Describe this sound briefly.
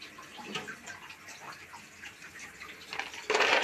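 Cat litter granules poured from a plastic scoop into a plastic litter tray.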